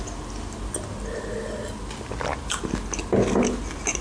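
Close-miked mouth sounds of drinking and eating: quiet sips and swallows of cold tea from a glass, then chewing with wet mouth clicks, the loudest a little after three seconds in.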